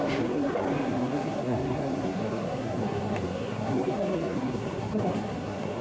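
Cabin sound of a DB Class 643 Talent diesel railcar running on the track: a steady rumble with the diesel engine's hum, its note dropping a little about half a second in, and a few short knocks, the loudest about five seconds in.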